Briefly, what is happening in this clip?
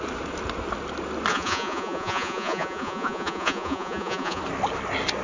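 Water splashing and dripping in irregular bursts as a peeled bamboo shoot is rinsed by hand in a shallow river, over a steady rush of flowing water.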